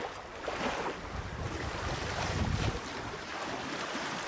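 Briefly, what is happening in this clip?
Wind on the microphone and water rushing past the hull of a Sadler 25 sailing yacht under way at sea.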